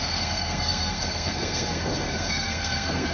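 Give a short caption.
Reading and Northern diesel locomotives rolling past at close range, their engines giving a loud steady low rumble. A steady high whine runs over it, with scattered sharp clicks from the wheels on the track.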